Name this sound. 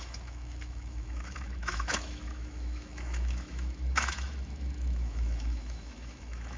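wind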